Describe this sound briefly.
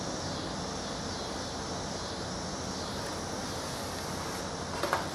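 A few light taps and clicks of a thin wooden straight edge and pencil being handled on a board, over a steady background hiss.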